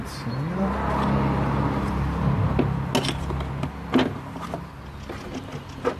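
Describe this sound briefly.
Hard plastic clicks and knocks as the air filter housing lid of a VW Polo 6N2 is set and pressed back into place by hand.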